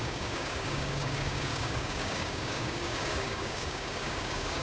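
Steady rush of heavy wind-driven rain and road spray as cars drive along a highway in a tropical storm, with a low engine hum under it.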